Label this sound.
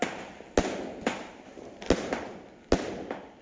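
fireworks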